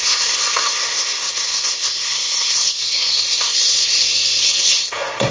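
Electric hand mixer running, its beaters whipping heavy cream with powdered sugar in a metal bowl: a steady whir and splatter that starts just after the beginning and cuts off about four and a half seconds in, with a click just after.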